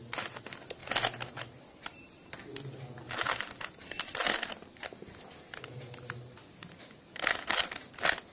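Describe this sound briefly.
Plastic clicking and clacking of a stickerless 3x3 Rubik's cube as its layers are turned by hand, in irregular flurries of quick turns with short pauses between them.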